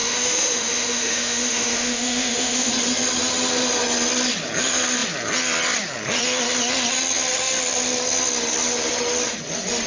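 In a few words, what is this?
nitro RC engine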